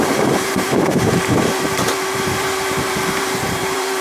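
Hand and a thin plastic squeegee card rubbing and scraping static-cling tint film against the inside of a car's rear quarter window: a few scuffs in the first couple of seconds and a sharp click about two seconds in. A steady low hum runs underneath.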